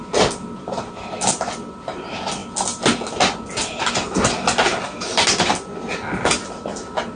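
Scissors snipping at tape on a cardboard toy box: faint, short, irregular snips and clicks, about one or two a second, with the rustle of the box being handled.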